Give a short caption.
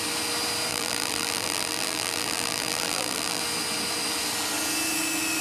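Electric drills spinning the pinion shafts of a small bevel-gear differential gearbox.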